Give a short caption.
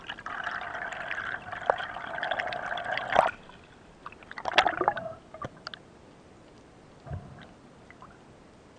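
Underwater sound picked up by a diver's camera.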